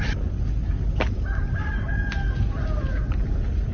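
A rooster crowing faintly: one long held call that drops in pitch at its end. A single sharp click comes about a second in, over a steady low rumble.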